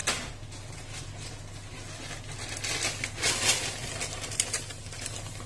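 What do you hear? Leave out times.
Dried red chillies crackling and crinkling as they dry-roast in a pan.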